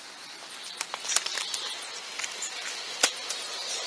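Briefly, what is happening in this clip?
Footsteps crunching on loose gravel and rock, with scattered clicks of stones shifting.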